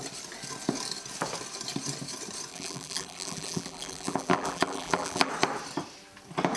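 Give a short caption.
Wire whisk beating egg yolks and sugar in a ceramic mixing bowl: a fast, continuous run of clicking and scraping as the wires strike the bowl, to dissolve the sugar.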